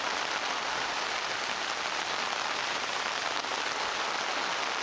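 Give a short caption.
Heavy rain falling steadily onto standing water and leaves, an even, unbroken hiss.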